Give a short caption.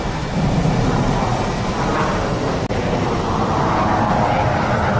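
Jet airliner engines at takeoff power, heard from inside the passenger cabin: a steady roar that fades in.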